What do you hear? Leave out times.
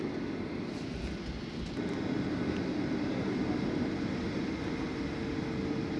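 Airliner cabin noise while taxiing: a steady rumble and engine hum.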